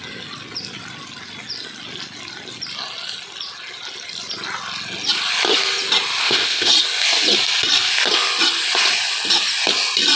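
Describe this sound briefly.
Sliced onions frying in oil in a large black wok, sizzling, while a metal slotted spatula stirs and scrapes the pan.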